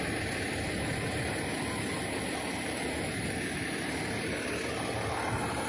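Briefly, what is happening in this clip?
Fire engine's diesel engine idling close by, a steady loud rumble and whir.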